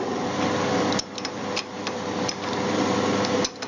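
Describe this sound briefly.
Milling machine running with a milling cutter in its drill chuck, plunging a counterbore into aluminium: a steady motor hum under the rasp of the cut.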